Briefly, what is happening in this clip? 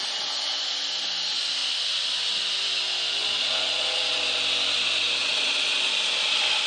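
DeWalt Model 534 radial arm saw running free with no cut, its motor and spinning blade giving a steady high whine that slowly drops a little in pitch.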